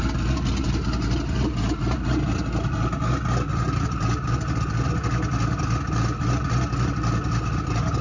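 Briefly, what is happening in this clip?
Twin-turbo 5.0 Coyote V8 of a 2018 Mustang GT idling steadily on a ghost cam tune: a raised idle with a deliberate choppy lope programmed into the engine computer, not a real camshaft.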